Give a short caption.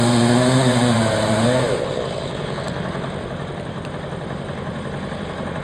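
Small two-stroke engine, a chainsaw, revving up and down in repeated surges.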